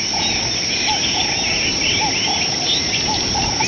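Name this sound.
bird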